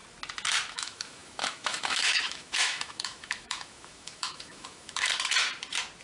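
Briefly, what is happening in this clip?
GM2 1911-style cap-firing model gun being worked and fired: several sharp cap shots with a short ring, between lighter metallic clicks of the slide and hammer.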